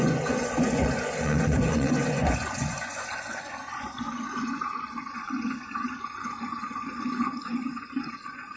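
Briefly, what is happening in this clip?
Front-loading washing machine in a wash with shoes in the drum.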